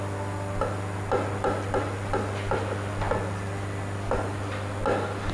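Writing strokes on a board: a string of short, irregular ticks and scrapes as the letters of a heading go down, over a steady low electrical hum.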